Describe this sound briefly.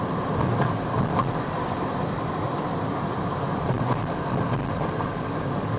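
Steady road and engine noise heard inside a car's cabin while cruising at low speed.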